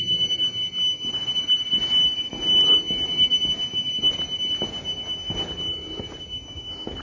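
Building fire alarm sounder giving one continuous high-pitched tone, steady and unbroken. It is going flat out.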